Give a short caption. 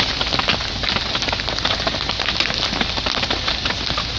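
Rain pattering and a wood fire crackling: scattered sharp ticks over a soft steady hiss.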